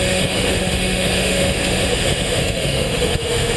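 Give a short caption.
KTM 690 SMC's single-cylinder four-stroke engine running steadily under way on a twisty road.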